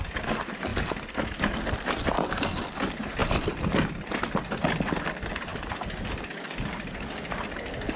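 Mountain bike ridden over rough gravel and track ballast: steady tyre noise with frequent irregular rattles and clicks from the bike.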